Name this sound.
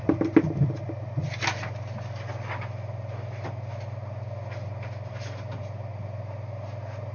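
motor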